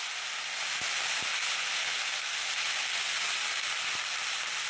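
Small mourala fish sizzling loudly in very hot mustard oil in a steel wok, fried on high flame until crisp: a steady frying hiss that cuts off suddenly near the end.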